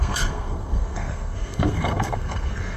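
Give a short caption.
Long-handled pick or mattock striking the earth-and-board roof of a small hut.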